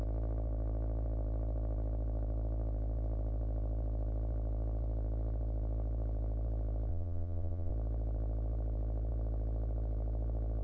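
Subaru WRX STI's turbocharged 2.5-litre flat-four idling steadily just after a cold start, heard at the tailpipe through a Killer B header and up-pipe, an Invidia catted downpipe and an N1 resonated cat-back exhaust.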